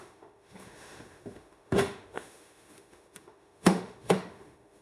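Sharp knocks on a Lambretta's metal side panel as it is tugged and struck by hand to work it free: two pairs of knocks about two seconds apart, with a few lighter taps between. The panel is stuck.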